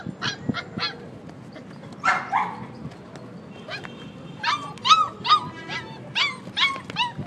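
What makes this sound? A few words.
puppy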